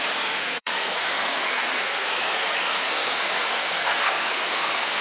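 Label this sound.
waterfall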